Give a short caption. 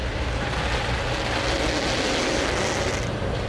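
A Bentley Mulsanne driving slowly past on a factory floor.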